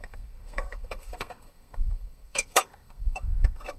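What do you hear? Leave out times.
Irregular metallic clicks and clinks of hands and tools working parts onto a Toyota 3.0L V6 engine as the thermostat housing is fitted back in, with a few dull thumps of handling.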